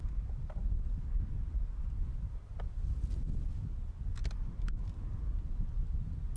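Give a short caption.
Honeybees buzzing around an opened beehive as its wooden boxes and frames are lifted off.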